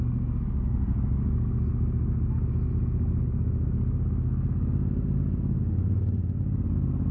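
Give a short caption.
Yamaha MT-07 parallel-twin engine running through an Akrapovic 2-in-1 carbon exhaust. It holds a steady low-speed note for most of the ride.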